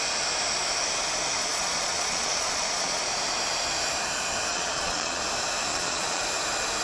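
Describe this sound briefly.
Electric heat gun running steadily, a constant rush of air with a thin steady whine.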